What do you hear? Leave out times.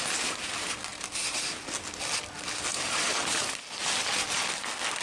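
The deflated airbag fabric of a Mammut Ride R.A.S. avalanche backpack rustles and crinkles as hands fold it and stuff it into the pack's airbag compartment. The rustling goes on almost without a break.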